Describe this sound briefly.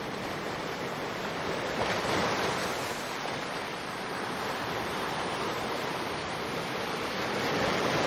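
Atlantic Ocean surf breaking on a sandy beach.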